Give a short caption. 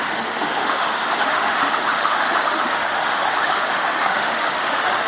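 Small forest creek running over rocks, a steady rush of water.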